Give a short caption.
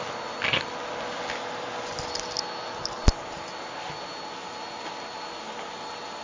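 Vacuum cleaner running with a steady motor whine as its hose end sucks debris off a carpet.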